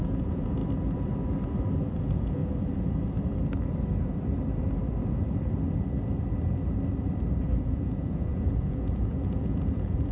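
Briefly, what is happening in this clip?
Cabin noise of an Airbus A320neo climbing out after takeoff: its turbofan engines at climb power heard inside the cabin as a steady, loud, deep noise.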